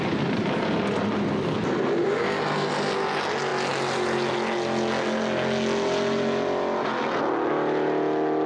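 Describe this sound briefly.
The 1977 Aston Martin RHAM/1 race car's 5.3-litre V8 at racing speed through a very loud open exhaust, passing on track with its note rising and falling.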